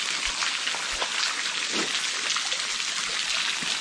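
Small cave waterfall trickling and splashing over flowstone: a steady watery hiss with many scattered little splashes.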